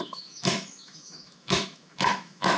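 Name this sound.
metal striking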